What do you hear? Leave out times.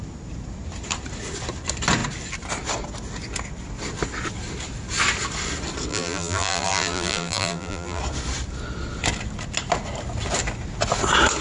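Irregular small clicks and scrapes of a screwdriver prying at a plastic wiring-harness connector clip under a truck, with a few sharper clicks, while the connector refuses to come unplugged.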